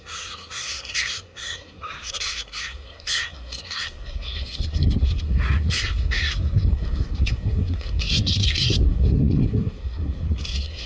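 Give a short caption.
Wild birds calling, many short high calls in quick bursts, some of them close together.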